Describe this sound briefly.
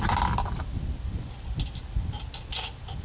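Scattered metallic clicks and knocks of a bolt-action rifle being handled between shots.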